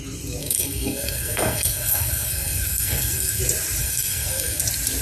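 Breaded banana-flower cutlets sizzling in hot oil as they are laid in to fry: a sharp crackle a little under a second in as the first goes into the oil, a few more pops soon after, then a steady hiss with scattered small crackles.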